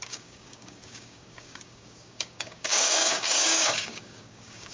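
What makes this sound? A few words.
cordless drill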